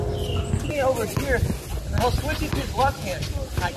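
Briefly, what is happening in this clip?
Basketball bouncing and being dribbled on an outdoor asphalt court, heard as sharp, irregular thuds, with players' footsteps in between.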